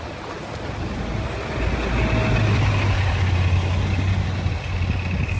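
A bus driving close past through slushy snow. Its engine's low drone swells about one and a half seconds in and holds over the hiss of the road, then drops away near the end as the bus goes by.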